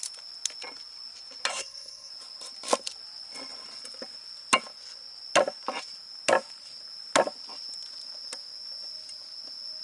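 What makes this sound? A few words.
cleaver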